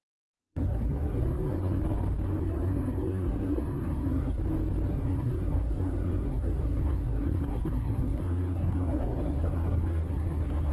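Steady rumble of a car driving, engine and road noise, cutting in suddenly about half a second in.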